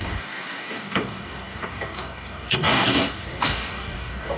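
A few short knocks and a brief stretch of clatter from things being handled around a car's open hood and engine bay. The engine is not running.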